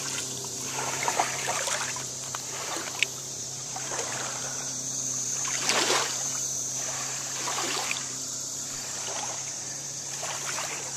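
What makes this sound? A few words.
water lapping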